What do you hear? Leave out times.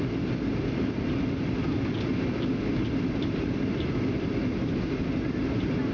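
Cabin noise inside a Ryanair Boeing 737-800 airliner on its descent to land: a steady low rumble and rush of the jet engines and the air streaming past the fuselage, heard from a window seat by the wing.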